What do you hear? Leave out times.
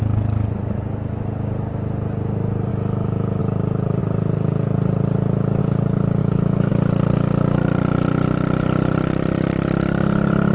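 Yamaha SR400's single-cylinder four-stroke engine running under way through a Goods tapered cone slip-on muffler.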